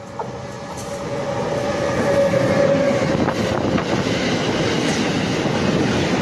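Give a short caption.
Intermodal container freight train hauled by two electric locomotives running past at speed, a steady loud rush and rumble of wheels on rails.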